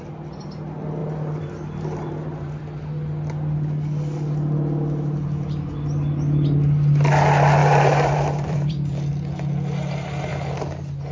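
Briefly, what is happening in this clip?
Redcat Gen 9 scale RC crawler's Hobbywing Fusion Pro motor and drivetrain whining steadily as it crawls slowly up and over a plywood ramp.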